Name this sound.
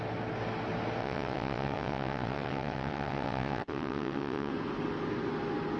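tractor engine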